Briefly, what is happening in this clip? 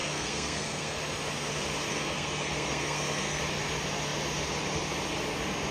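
Jet engines of taxiing aircraft running near idle: a steady rumble and hiss with a constant whine.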